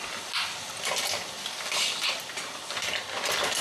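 Kitchen clatter as pasta is added to a pot of boiling water: several short clinks and scrapes of pot and utensils, irregularly spaced.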